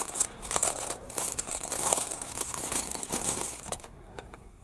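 Clear plastic bag crinkling as a plastic model-kit sprue is pulled out of it, with small sharp crackles throughout; the crinkling stops about four seconds in.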